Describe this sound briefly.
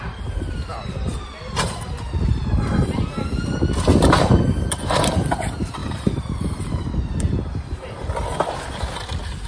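A metal scaffold tube on a magnet being hauled out of the canal and over the concrete edge.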